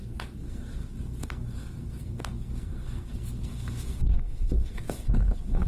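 Hands and a cloth towel handling a patient's foot on a treatment table, with a few faint clicks, then several dull low thumps about four seconds in as the foot is regripped.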